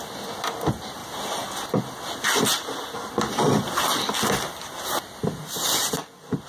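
PVC pipe and fittings being pushed together and set down on a wooden workbench as freshly cemented joints are assembled: a run of irregular hard plastic knocks and scrapes that stops abruptly near the end.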